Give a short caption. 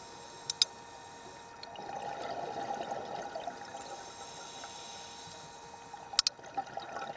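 Scuba regulator breathing heard underwater.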